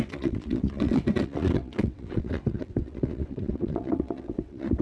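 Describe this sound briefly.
Hands rubbing and handling the polished metal housing of a Kirby Heritage vacuum cleaner close to the microphone.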